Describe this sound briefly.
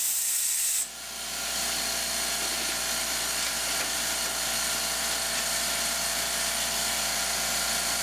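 Steady hiss of a coolant nozzle blowing on a 2/0 taper-pin reamer cutting through an AR15 gas block in a milling machine, over the low hum of the spindle motor.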